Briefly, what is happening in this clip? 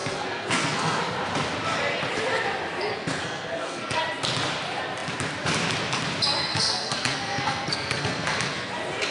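Indoor volleyball being played in a large echoing gym: the ball bouncing on the hardwood floor and being struck, with players and spectators calling out and chattering.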